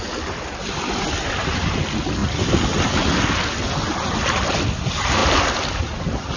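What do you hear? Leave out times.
Small waves breaking and washing up over sand at the water's edge, swelling louder several times, with wind buffeting the microphone.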